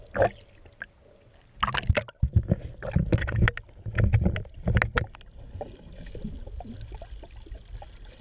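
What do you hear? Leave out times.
Muffled underwater water movement, sloshing and gurgling against the camera, with irregular knocks and thumps throughout and a low rumble beneath.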